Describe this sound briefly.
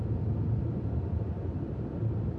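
Steady road noise inside a car cruising at highway speed: a constant low drone of tyres and engine.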